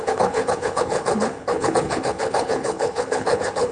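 Peeled cassava root scraped by hand against a metal tube grater, in quick, even strokes, several a second, as the root is grated to a fine pulp.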